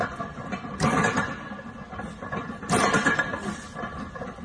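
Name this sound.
barbell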